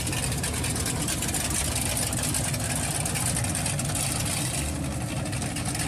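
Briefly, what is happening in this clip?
Muscle-car exhaust: a Chevelle's engine rumbles as it rolls past.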